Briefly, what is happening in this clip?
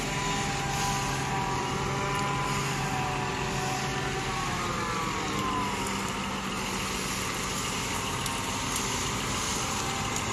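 John Deere 8300 self-propelled forage harvester and the tractors beside it running steadily while chopping maize.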